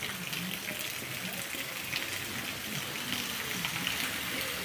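Heavy rain falling steadily: a dense, even hiss dotted with many small drop splashes.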